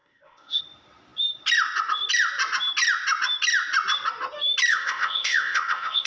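Grey francolin (teetar) calling: a couple of short high notes, then from about one and a half seconds in its loud, harsh call phrase repeated about twice a second.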